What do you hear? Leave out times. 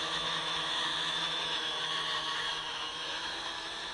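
XK X350 quadcopter's four motors and propellers whirring steadily as it hovers and flies at low height, a high steady whine over a motor hum.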